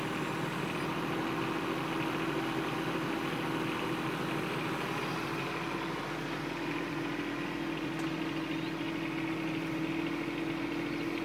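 Bobcat 418 mini excavator's diesel engine running steadily while the operator swings the arm and dumps a bucket of dirt.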